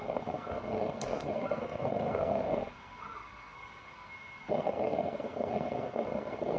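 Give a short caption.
Fan-fed waste-oil burner running with a steady roar of flame, under a thin, steady high whine.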